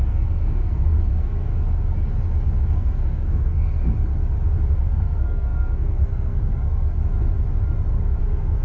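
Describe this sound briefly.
Diesel railcar running slowly along the line, its engine giving a steady low rumble heard from the cab.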